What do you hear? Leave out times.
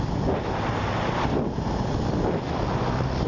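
Quad bike engine running at speed under heavy wind rush on the microphone, steady and loud.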